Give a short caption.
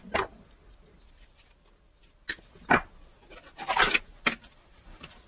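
Side cutters snipping wires off a water pump's motor parts: sharp snips and clicks at irregular intervals.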